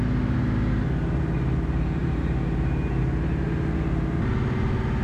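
Engine of an old 25-foot cruiser running steadily under way: an even drone whose tone shifts slightly about four seconds in.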